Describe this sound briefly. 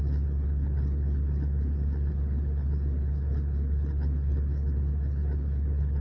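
Zetor 6211 tractor's diesel engine running steadily under way, a loud low drone.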